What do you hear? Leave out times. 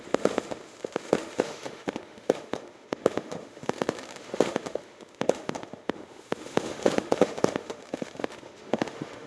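Many fireworks going off at once: a dense run of sharp bangs and crackling.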